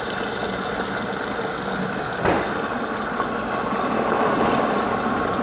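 High-powered countertop blender motor running steadily, puréeing a thick chocolate and chile sauce while chicken stock is added through the lid to thin it.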